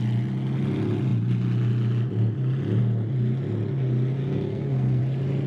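Edo Competition Ferrari Enzo ZXX's V12 running loud at idle as the car creeps off at walking pace, a steady low drone that wavers briefly about two and a half seconds in.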